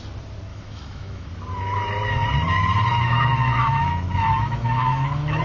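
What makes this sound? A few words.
car tires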